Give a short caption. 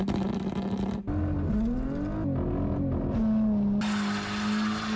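Car engines revving in a series of abrupt cuts.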